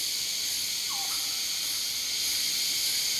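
Steady rainforest insect chorus, an even high buzzing, with one faint short falling call about a second in.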